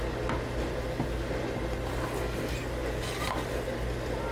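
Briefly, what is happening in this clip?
Steady low hum with a few light clicks and knocks of a silicone spatula against plastic cups while soap batter is stirred and scraped.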